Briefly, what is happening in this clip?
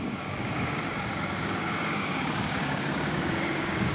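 BMW 730d (F01) with its 3.0-litre straight-six diesel driving slowly up to and past the listener.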